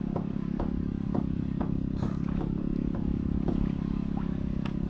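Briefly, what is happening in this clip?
Steady low motor hum.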